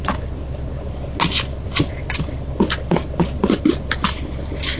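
Metal spoon scraping and clinking against a bowl, about ten short sharp scrapes and clicks over a few seconds as the last of a pudding is scooped out.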